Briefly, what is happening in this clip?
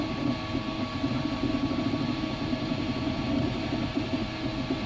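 Ultimaker 2+ 3D printer running as it prints, its stepper motors giving a steady whine of several held tones over a fluttering hum.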